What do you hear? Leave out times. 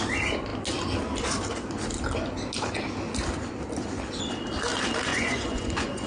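Close-up eating sounds of a person chewing soft luchi and potato curry eaten by hand: wet chewing, lip smacks and scattered sharp mouth clicks, with small squishes as the fingers work the curry.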